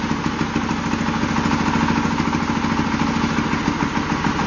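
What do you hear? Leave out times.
Sawmill band saw running with its engine drive, a steady mechanical drone with a fast, even pulse, as timber is fed through the blade.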